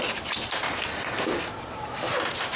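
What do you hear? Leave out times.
Light metallic clicks and clatters of hand tools and parts being handled.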